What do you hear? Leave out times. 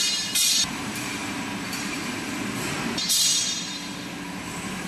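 Metal lathe running and facing the cast-iron friction face of a clutch pressure plate: a steady machine hum under a hissing cut.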